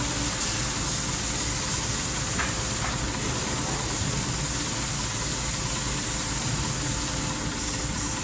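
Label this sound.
factory machinery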